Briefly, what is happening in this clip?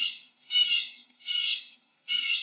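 Eurasian bullfinch calling.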